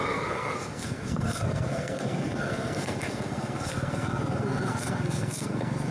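Small kitchen knife scraping and ticking against a piece held in the hand as it is peeled, a handful of sharp clicks over a steady low hum.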